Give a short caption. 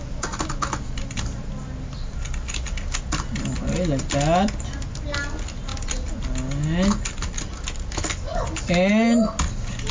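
Irregular keystrokes on a computer keyboard as text is edited. A person's voice makes a few short wordless sounds that slide in pitch.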